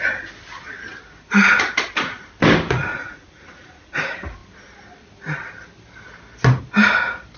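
Card deck boxes being handled and opened, with one sharp clack about two and a half seconds in, the loudest sound, among short breathy vocal noises.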